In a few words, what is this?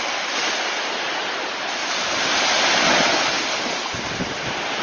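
wind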